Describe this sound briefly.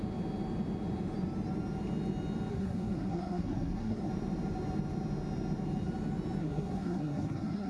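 Boeing 767-300ER cabin noise beside the wing engine: a steady jet engine rumble and rush with a constant hum and a thin whine that drifts up and down in pitch now and then.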